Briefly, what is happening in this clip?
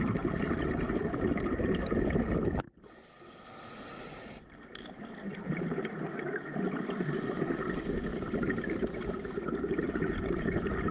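Scuba diver breathing through a regulator underwater.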